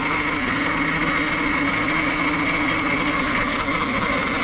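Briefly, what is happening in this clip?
Axial Capra RC crawler's Hobbywing Axe 540 brushless motor and geared drivetrain whining steadily as it crawls over rock, heard close up from on board.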